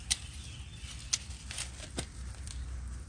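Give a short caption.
Hand pruning shears snipping through plant stems, about five sharp clicks at irregular intervals.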